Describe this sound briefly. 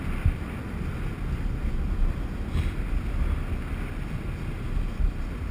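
Steady hiss of snow under a rider sliding down fresh powder, with wind rumbling on the camera microphone.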